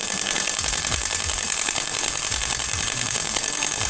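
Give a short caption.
Panasonic Lumix GH4's shutter firing in a continuous high-speed burst: a rapid, even run of clicks that just keeps going.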